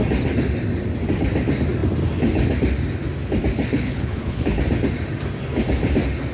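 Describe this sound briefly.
Freight train cars rolling past close by.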